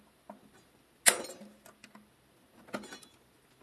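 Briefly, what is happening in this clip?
Scattered metallic clicks, taps and clatters of a small hand key and rotor bolts as the bolts holding a bicycle disc brake rotor to the hub are worked loose.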